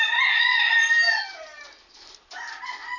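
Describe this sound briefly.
Long drawn-out bird calls, three in all.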